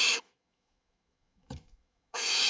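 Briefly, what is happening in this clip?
Barn owl nestlings giving their hissing, snore-like food-begging calls.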